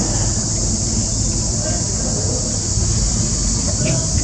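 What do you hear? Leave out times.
Steady high-pitched drone of a chorus of insects.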